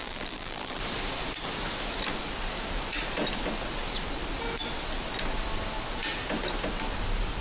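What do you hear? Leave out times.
Steel high-lift farm jack (Forest Master FMFJ) being pumped by its handle under load.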